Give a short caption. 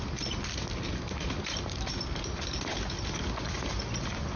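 Footsteps and a wheeled shopping trolley rolling over a paved path.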